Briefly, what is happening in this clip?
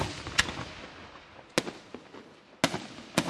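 Aerial firework shells bursting in quick volleys: dense runs of sharp bangs, each trailing off in a rolling echo, with short lulls between volleys.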